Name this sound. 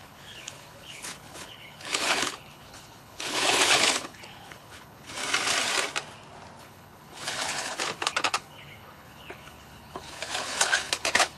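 gravel scraping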